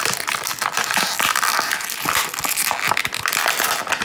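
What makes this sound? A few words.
plastic packaging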